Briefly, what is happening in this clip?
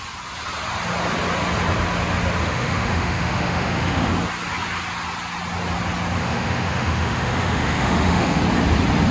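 Mark VII SoftTouch XT in-bay automatic car wash at work on a car: water spray and spinning foam brushes scrubbing the body and glass make a steady rain-like rush that thins out a few times.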